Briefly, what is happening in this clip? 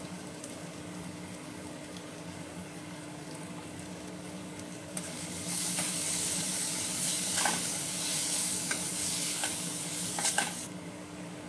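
Onions and spice powders frying in oil in a stainless steel kadai, sizzling as they are stirred, with short clicks and scrapes of the spatula against the pan.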